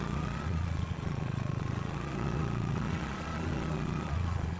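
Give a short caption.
A faint steady hum.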